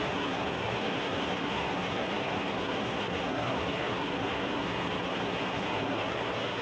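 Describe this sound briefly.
Steady rushing of a fast-flowing river with rapids, an even wash of water noise that does not change.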